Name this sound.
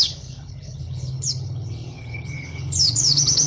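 white-eye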